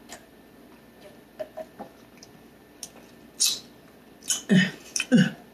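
A person sipping and swallowing iced coffee from a plastic cup, with small mouth clicks. A sharp breath comes a little past halfway, then two short voiced throat sounds follow close together near the end.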